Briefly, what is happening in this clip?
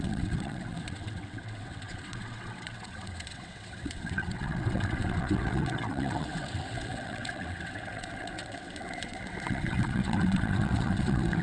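Scuba diver breathing through a regulator underwater.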